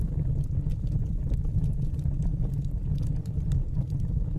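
Log fire burning: a steady low rumble with scattered, irregular crackles and pops.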